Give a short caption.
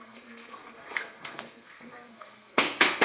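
Dogs and puppies playing and scuffling on a tiled floor, with low vocal sounds.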